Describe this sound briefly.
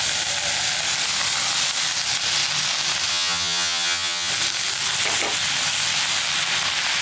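Hot oil sizzling steadily in a pan under a heap of freshly added mint, coriander and curry leaves, still wet from washing, as they begin to wilt.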